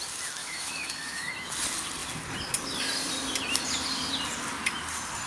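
Small birds chirping in the background, with a few faint clicks and a low steady hum in the middle.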